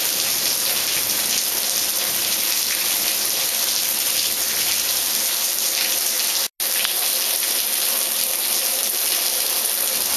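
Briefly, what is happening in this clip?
Steady rain falling, with water pouring off a tiled roof into a rain barrel.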